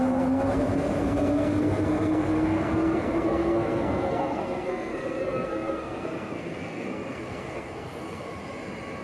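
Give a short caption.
Transperth electric multiple-unit trains. An A-series set pulls away with its electric motors whining upward in pitch.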